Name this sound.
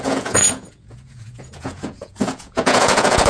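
welding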